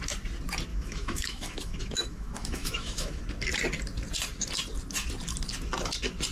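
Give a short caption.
Eating sounds: chewing and biting food, with many short clicks and taps of cutlery on dishes, over a steady low hum.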